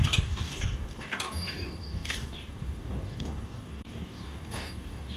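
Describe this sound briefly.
Cow being hand-milked.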